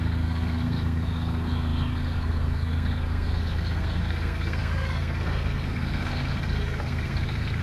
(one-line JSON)
{"title": "Sucharskiego, Szczecin, Poland", "date": "2010-10-18 15:10:00", "description": "Sounds from three working excavators.", "latitude": "53.42", "longitude": "14.52", "altitude": "30", "timezone": "Europe/Warsaw"}